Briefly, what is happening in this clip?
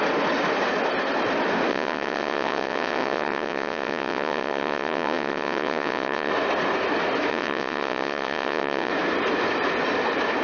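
British Rail Class 50 diesel locomotive, with its English Electric 16-cylinder engine, passing with a train of passenger coaches: a steady, loud mix of engine and wheels on rail.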